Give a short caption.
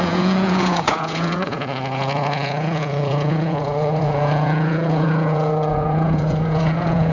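Suzuki SX4 WRC rally car's turbocharged four-cylinder engine running hard, its pitch rising and falling with repeated revving and gear changes.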